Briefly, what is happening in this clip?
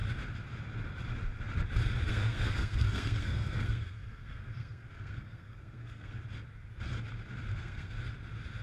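Gusty wind buffeting a helmet-mounted camera's microphone.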